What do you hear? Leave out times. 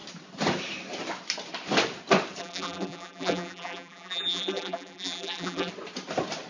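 A Great Dane going at a foil (Mylar) balloon: irregular crinkling rustles and sharp knocks.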